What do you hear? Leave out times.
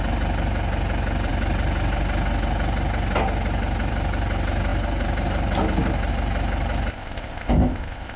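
Ford backhoe engine running steadily while its bucket presses down on a large tractor tire to break the bead from the rim.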